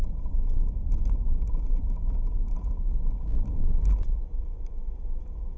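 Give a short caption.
Ford Escape V6 on the move, heard from inside the cabin as a steady low rumble of engine and road noise.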